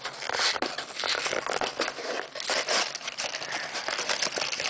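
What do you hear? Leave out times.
Plastic blister packaging on a cardboard card being pried and torn open by hand: irregular crinkling and crackling with many sharp clicks of the plastic.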